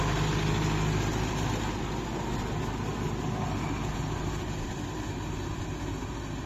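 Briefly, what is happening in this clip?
Kubota tractor's diesel engine running steadily as it pulls a rotavator through wet paddy mud.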